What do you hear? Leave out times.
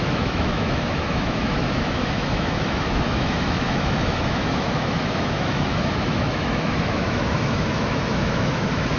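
Water pouring over a small waterfall, a steady rushing noise.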